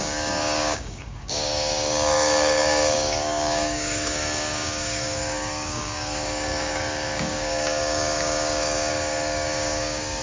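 Electric dog grooming clippers running with a steady buzz as they cut the hair on a dog's face. The buzz drops out briefly about a second in, then carries on.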